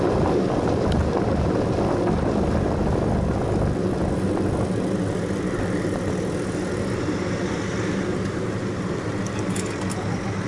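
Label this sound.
bicycle ride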